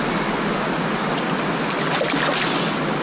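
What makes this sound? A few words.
water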